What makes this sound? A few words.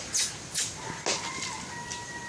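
rooster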